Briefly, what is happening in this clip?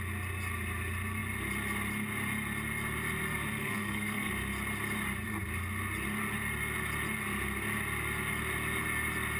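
Kawasaki Brute Force ATV engine running at steady revs while the quad drives along, picked up by a camera mounted on its front.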